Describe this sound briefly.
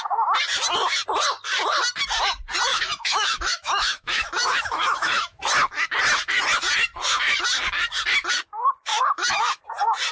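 Black-crowned night herons calling.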